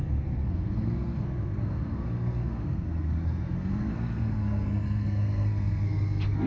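Ferrari supercar engines, led by an F12berlinetta's V12, idling and creeping past at walking pace: a deep, steady idle with a couple of gentle throttle blips. Near the end one engine revs sharply upward.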